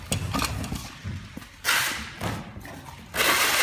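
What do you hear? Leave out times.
Packing tape being pulled off its roll in noisy strips.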